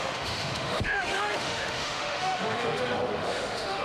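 Basketball game sound from an arena floor: sneakers squeaking on the hardwood court and a single ball thud about a second in, over steady crowd noise.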